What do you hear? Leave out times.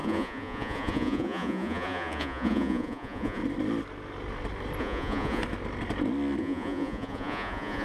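A 2017 Yamaha YZ250's two-stroke single-cylinder engine, revving up and down over and over as the throttle is opened and shut while the bike is ridden hard, with brief let-offs. Occasional knocks and rattles come from the bike over rough ground.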